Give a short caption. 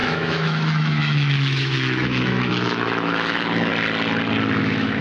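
Loud, steady, aircraft-like droning noise from the intro soundtrack, over held low tones that shift pitch a couple of times.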